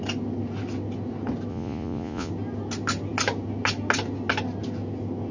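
Butcher's knife cutting and scraping along a lamb shoulder bone while deboning it, giving a run of short, sharp clicks and scrapes that come thicker in the second half, over a steady low hum.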